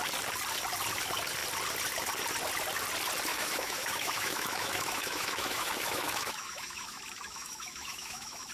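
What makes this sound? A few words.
water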